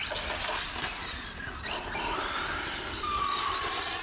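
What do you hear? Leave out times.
Electric motor and drivetrain whine of a 1/12-scale four-wheel-drive RC monster truck driving on dirt, rising and falling in pitch with the throttle.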